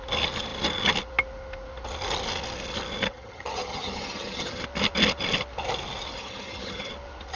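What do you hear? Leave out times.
Wood lathe motor running.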